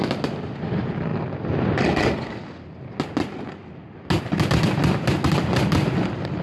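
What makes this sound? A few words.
fireworks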